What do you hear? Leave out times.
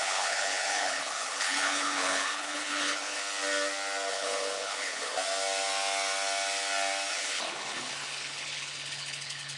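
Bosch jigsaw cutting a wooden board.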